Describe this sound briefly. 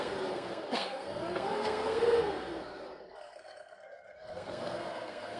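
Diesel engine of a JCB Eco Xpert backhoe loader running under load while its loader bucket pushes soil.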